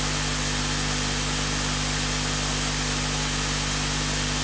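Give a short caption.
Steady, unchanging hiss with a constant low electrical hum beneath it, as from a recorder's noise floor or a running air conditioner or fan in the room.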